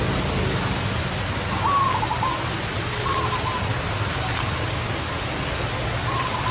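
Birds calling a few times: three short, slightly stepped calls and a couple of faint high chirps, over a steady low rumble.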